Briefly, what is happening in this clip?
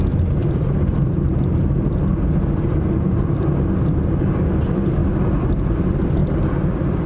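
Car driving through city traffic: steady engine and road rumble.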